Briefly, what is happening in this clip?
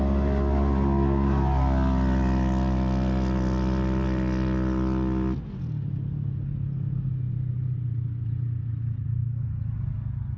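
Side-by-side UTV engines launching at full throttle: loud.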